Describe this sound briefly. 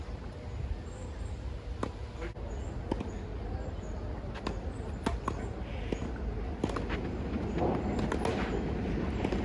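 Tennis balls struck by racquets and bouncing on the court during a rally.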